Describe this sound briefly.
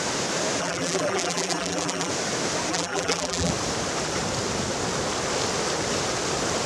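Muddy flash-flood river water rushing steadily in churning rapids as it pours through a breached earthen embankment.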